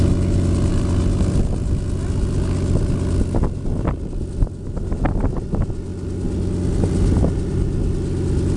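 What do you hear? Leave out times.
A small two-bladed helicopter running on the ground, its engine and spinning main rotor making a loud, steady drone.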